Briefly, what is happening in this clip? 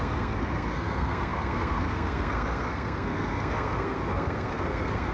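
Freight train of covered hopper cars rolling past at trackside: a steady noise of steel wheels running on the rails.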